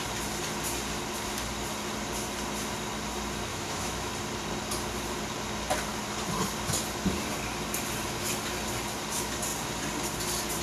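Steady whir and hum of a Taramps HD 3000 car amplifier's cooling fan running with the amp powered up on the bench, with a few faint knocks around the middle.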